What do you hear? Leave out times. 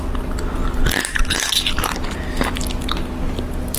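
A person biting, chewing and cracking the shell of a soy-marinated crab close to the microphone: irregular sharp crunches and cracks with chewing between them.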